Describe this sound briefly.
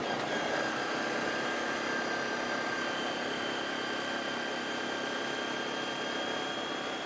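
ATV engine running steadily while riding along a gravel road, over a dense noisy rush.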